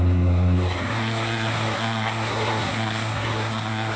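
A boat's engine running with a steady low hum, and water rushing and splashing along the wooden hull. The rushing water comes in about a second in.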